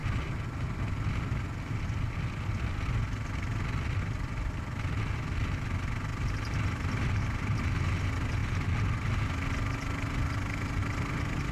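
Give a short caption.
Kawasaki KLR 650's single-cylinder four-stroke engine running steadily as the motorcycle cruises on a paved road, heard from the rider's position.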